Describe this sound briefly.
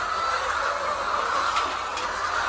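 A large flock of laying hens clucking together in a steady, dense chorus.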